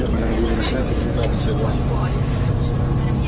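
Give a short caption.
Passengers talking and moving about inside a crowded high-speed train coach standing at a platform, over a steady low hum.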